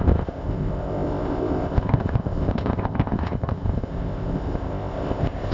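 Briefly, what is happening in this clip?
Open-sided safari jeep driving along a paved road: engine and tyre noise under heavy wind rush and buffeting on the side-mounted camera's microphone.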